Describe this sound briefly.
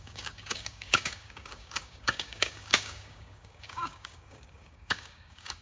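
Toy blasters firing.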